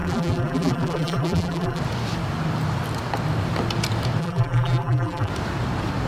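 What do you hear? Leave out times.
A steady low rumble of traffic, with a few light clicks and knocks of hands handling fittings and test gear.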